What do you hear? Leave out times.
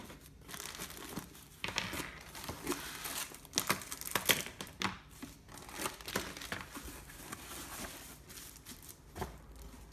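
Box being unpacked by hand: cardboard flaps and foam packing handled, plastic wrapping and bags crinkling and rustling, with scattered knocks as items are lifted out and set down.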